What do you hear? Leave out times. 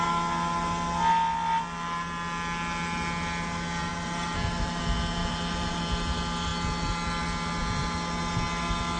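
Table-mounted router spinning a bearing-guided bit and cutting hardwood: a steady, loud motor whine with cutting noise.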